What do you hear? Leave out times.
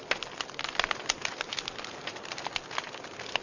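Wood fire crackling: burning logs and embers giving irregular sharp pops and snaps over a faint steady hiss.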